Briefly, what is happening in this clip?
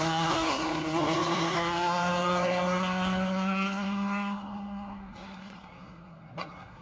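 Race car engines running as cars lap the circuit, the pitch shifting with the revs.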